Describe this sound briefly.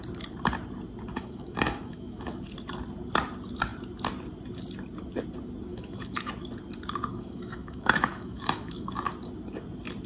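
Close-up chewing and crunching of dry clay and chalk lumps in the mouth, with sharp, irregular crunches over a low steady hum.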